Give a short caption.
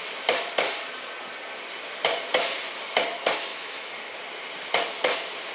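A Keisei AE-series Skyliner electric train running along the platform track.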